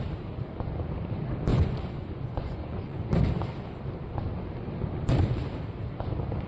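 Aerial fireworks shells bursting: five loud bangs spaced about one and a half to two seconds apart, with fainter pops in between, over a steady low rumble.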